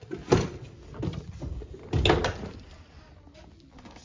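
A small metal rolling cart loaded with books being wheeled across the floor, rattling and knocking, with two louder bumps about half a second and two seconds in.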